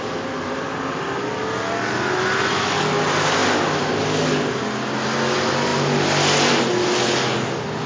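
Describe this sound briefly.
Several dirt-track street stock race cars running laps together, their engines rising and falling in pitch as they pass the microphone again and again.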